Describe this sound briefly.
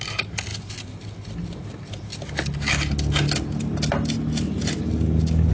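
Metal clicks and clinks as a steel pry bar levers at the final-drive gear-case cover of a Yamaha Mio scooter, gently working it loose.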